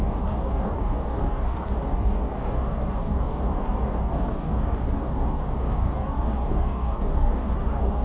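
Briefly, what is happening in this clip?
Steady road and engine noise of a car driving at highway speed, heard from inside the cabin, with a few light thumps along the way.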